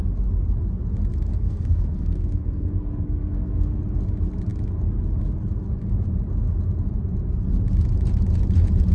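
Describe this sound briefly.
Car driving through town, heard from inside the cabin: a steady low rumble of engine and tyres.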